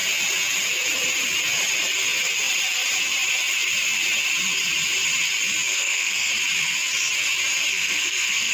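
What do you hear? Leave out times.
Onions and herbs frying in oil in an aluminium pressure cooker, sizzling steadily.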